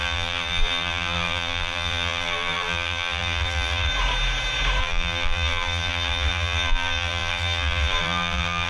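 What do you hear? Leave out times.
Onboard sound of an Alumicraft single-seat Class 10 off-road racing buggy at speed over a sandy track: its engine runs hard with its note rising and falling as the throttle is worked, over a heavy steady low rumble and rattle from the chassis.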